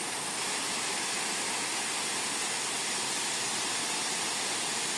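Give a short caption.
Water overflowing the crest of a reservoir dam and pouring down its stepped masonry face into the basin below: a loud, steady rush that starts suddenly.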